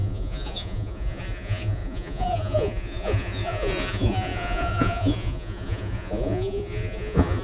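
Staffordshire terrier-mix puppy whining in several short cries that fall in pitch, while its injured leg is being bandaged: whimpering in pain. A short knock sounds near the end.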